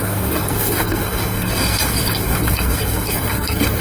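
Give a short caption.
Close-miked eating: crisp bites and crunchy chewing of a small green pumpkin, a scattered run of short sharp crunches and clicks over a low steady hum.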